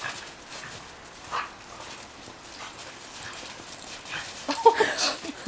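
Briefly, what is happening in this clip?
Tibetan Mastiff puppy and Samoyeds playing in snow: paws scuffing and crunching through snow in short scattered bursts.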